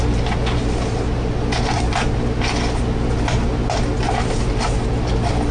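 Light clicks and scrapes of hands working the last bolt through the rubber seal into a sump pump cover: a few scattered small taps over a steady low hum.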